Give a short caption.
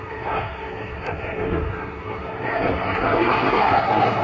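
Fighter jet flying past.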